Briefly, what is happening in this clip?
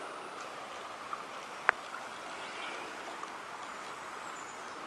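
Shallow creek running over rocks, a steady rushing wash of water.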